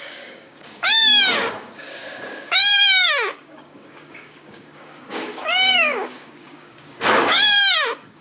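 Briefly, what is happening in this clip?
Grey kitten meowing repeatedly in a high voice.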